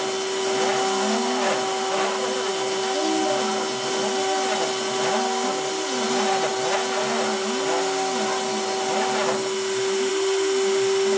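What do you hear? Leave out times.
C-Beam CNC machine with a handheld rotary tool as its spindle, engraving cardboard: the rotary tool runs at a steady high hum while the axis motors sing in short pitches that rise and fall again and again as the carriage speeds up and slows down along the cut.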